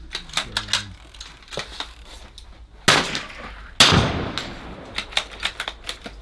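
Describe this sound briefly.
Several .22 LR rimfire bolt-action rifles firing single shots at irregular intervals, about a dozen sharp cracks with short echoing tails, and fainter clicks between shots.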